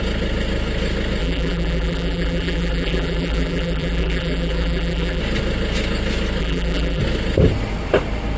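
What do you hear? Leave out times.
Horsebox lorry engine idling steadily.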